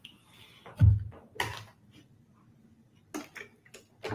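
A few scattered soft clicks and one dull thump about a second in, in a small quiet room.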